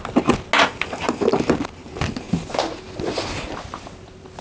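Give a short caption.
Handling noises as a plastic compressor cooler box is carried, set down and its lid touched: irregular knocks, clicks and some crinkling, over a faint steady hum.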